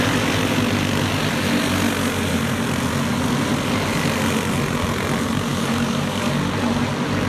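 A pack of racing go-karts' small engines running at racing speed around a dirt oval, a steady drone of many engines at once.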